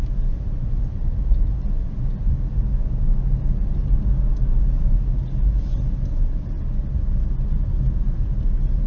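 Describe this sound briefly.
Car engine and tyre rumble heard from inside the cabin while driving: a steady low drone.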